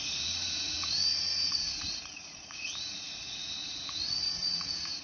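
Small toy RC helicopter's electric rotor motors whirring as it is held in the hand, with a high whine that speeds up and slows down twice. A few sharp clicks come near the end.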